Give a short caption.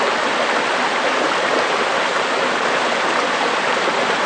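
Shallow forest creek running over stones and pebbles.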